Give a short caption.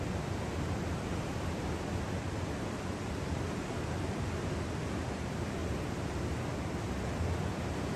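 Smith River in flood: fast, muddy water rushing and churning over rapids and around a concrete bridge pier, a steady, unbroken rushing noise.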